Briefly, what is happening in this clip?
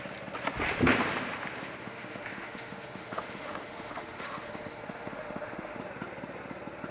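Chainsaw engine running steadily, not cutting.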